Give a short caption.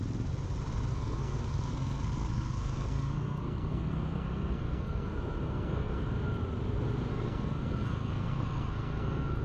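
Motor scooter running at road speed, its engine under steady wind and road noise, with tyres on a wet road surface.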